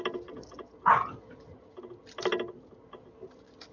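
Metal links and clasp of a vermeil bracelet set with dyed magnesite clicking and rattling as it is handled onto a wrist, in two quick runs of clicks, with a brief louder noise about half a second in.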